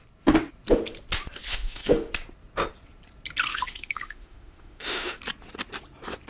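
An irregular run of more than a dozen short, sharp plops and clicks, with a brief falling swish about three and a half seconds in.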